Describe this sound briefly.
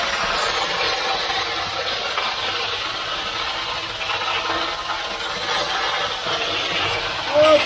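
Wet ready-mix concrete rushing down a mixer truck's chute, a steady rough hiss with the truck's engine running underneath.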